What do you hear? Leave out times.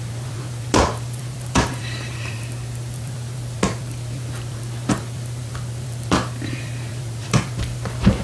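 A leather football being tossed and caught, giving scattered sharp slaps and thumps, about eight spread unevenly through the stretch, as it lands in the hands or hits the floor and furniture. A steady low hum runs underneath.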